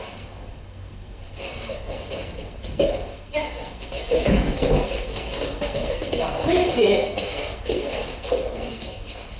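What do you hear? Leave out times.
A woman's voice talking softly to a dog.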